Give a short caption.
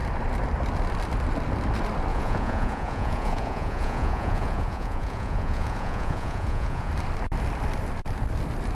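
Wind buffeting a helmet-mounted camera's microphone while riding a bicycle, a loud, steady rumbling rush with no break.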